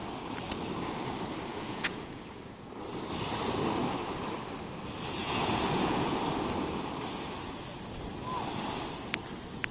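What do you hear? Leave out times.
Small waves breaking and washing up a sandy beach.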